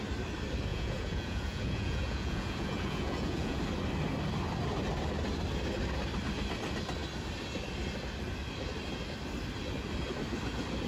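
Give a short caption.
Florida East Coast freight train's tank cars and refrigerated boxcars rolling past close by, steel wheels running on the rails in a steady, loud stream of noise.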